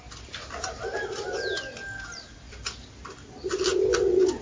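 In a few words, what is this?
dove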